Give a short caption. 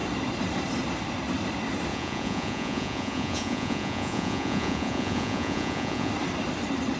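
Freight train of fuel tank wagons rolling past and away.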